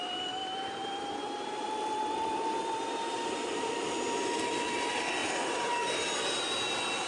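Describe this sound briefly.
Cordless drill motor driving a homemade electric longboard.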